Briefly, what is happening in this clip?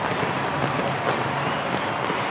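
Baseball stadium crowd cheering a home-team home run, the noise slowly dying down.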